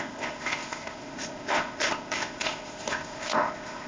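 Tarot cards being handled: shuffled and drawn by hand, heard as a faint string of short, irregular card flicks and slaps, the sharpest about three and a half seconds in.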